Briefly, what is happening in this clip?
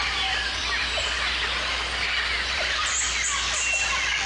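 A dense chorus of many birds chirping and chattering, short overlapping calls with no break, and every so often a brief burst of high buzzing.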